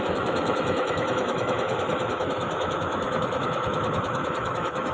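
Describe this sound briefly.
Air spray gun hissing steadily as red paint is sprayed onto a steel cart, over a motor running steadily underneath.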